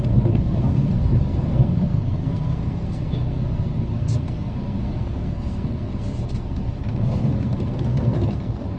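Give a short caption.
Car driving, heard from inside the cabin: a steady low rumble of engine and road noise, with a few short sharp ticks.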